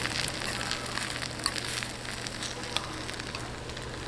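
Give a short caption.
Food sizzling and crackling on high heat, a steady hiss dotted with small pops, over a steady low hum.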